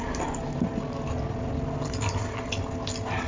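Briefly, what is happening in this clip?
Chewing and mouth clicks from eating over a steady background hum, with a rooster crowing in the background.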